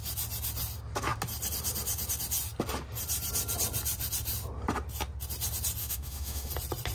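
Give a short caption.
A hand wire brush scrubs a rusty steel front spindle, held over a tub of cleaning solvent, in quick back-and-forth strokes.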